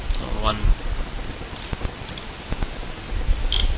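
Computer mouse buttons clicking a few times, short sharp clicks, two of them in quick succession past the middle and one near the end, with a brief voice sound just before a second in.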